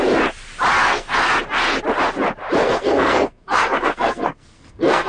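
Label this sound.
turntable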